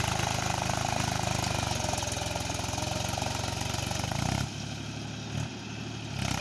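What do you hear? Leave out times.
Mahindra 475 diesel tractor engine running steadily while puddling with a cultivator.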